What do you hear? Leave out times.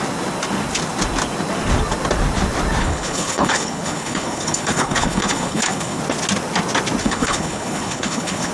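Thin aluminum sheet panel being worked in an English wheel and handled, with scattered light clicks and rubbing.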